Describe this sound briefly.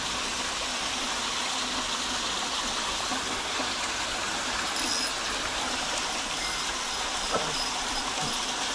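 A small forest stream running over stones: a steady rush of water.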